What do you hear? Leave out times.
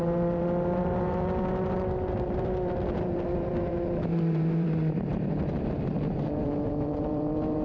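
Sport motorcycle engine under hard load, heard from a camera mounted on the bike.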